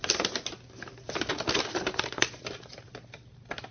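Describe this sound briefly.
Folded paper instruction leaflet being unfolded and handled.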